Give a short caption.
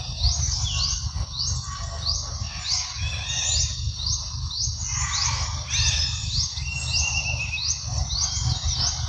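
Forest ambience: birds chirping steadily in a dense chorus of short, rapidly repeated high chirps, over a constant low rumble.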